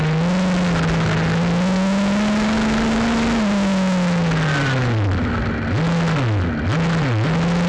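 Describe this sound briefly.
Two-stroke gas engine of a 1/5-scale Redcat Rampage MT RC monster truck, heard close up from the onboard camera.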